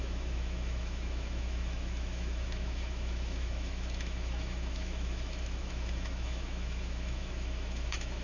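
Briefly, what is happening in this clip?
A few sharp snips from small craft scissors trimming paper, spread out with long gaps between them, over a steady low hum.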